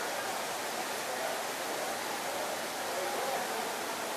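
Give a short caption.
Heavy tropical downpour: a dense, steady hiss of rain falling on wet ground, standing floodwater and buildings.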